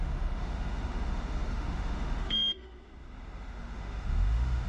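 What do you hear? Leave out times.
Car engines running at low speed as they creep round a hairpin bend, a steady low rumble throughout.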